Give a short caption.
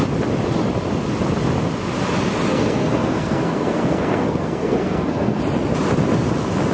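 Ocean surf breaking and washing through shallow water in a steady noise, with wind buffeting the microphone.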